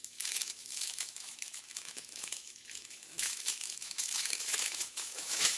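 Packaging crinkling and rustling in irregular handfuls as the next diamond painting kit is handled and unwrapped, easing off just before the end.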